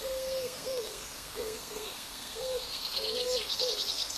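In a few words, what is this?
pigeon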